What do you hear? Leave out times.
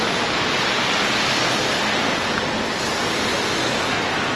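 Steady city traffic noise from passing cars and vans in an open urban square.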